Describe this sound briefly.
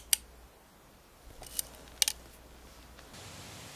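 Camera mechanism clicks.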